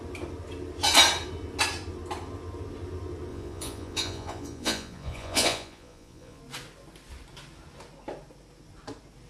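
Scattered clinks and taps of a spoon against spice containers and the mixing bowl, the loudest about a second in. Under them a low steady hum winds down and stops about five seconds in.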